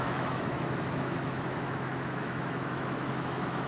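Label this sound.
semi truck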